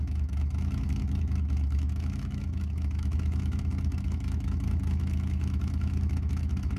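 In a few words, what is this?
car engine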